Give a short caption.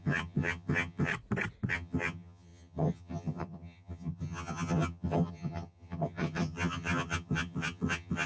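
Clifton No. 5½ jack plane taking shavings off a wooden edge, sped up in time-lapse.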